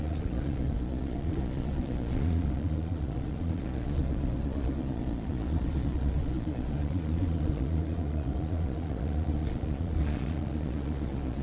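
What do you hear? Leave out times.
Volvo B7RLE bus's rear-mounted 7-litre six-cylinder diesel, heard from inside the passenger saloon, running with a steady low rumble.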